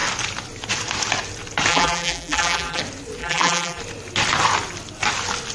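A hand squishing and kneading raw chicken pieces in a wet curd-and-spice marinade in a plastic bowl: irregular wet squelches and soft knocks, with a sharper knock about three seconds in.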